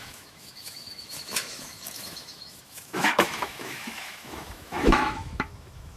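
Metal knocks and scrapes of a long metal skimmer working rice inside a large metal cooking pot set on the ground, with several sharp clanks, the loudest about four and a half seconds in.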